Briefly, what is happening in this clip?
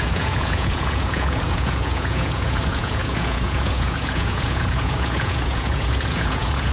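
Chicken curry gravy simmering in an aluminium kadai, a steady bubbling hiss.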